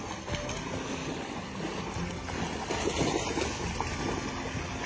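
Dogs swimming in a farm dam: steady, faint water sloshing and splashing.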